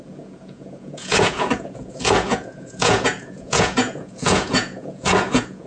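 Cleaver chopping spring onions on a wooden cutting board: seven sharp knocks, about one every three-quarters of a second, starting about a second in.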